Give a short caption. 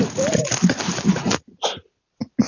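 Several men laughing over a video call.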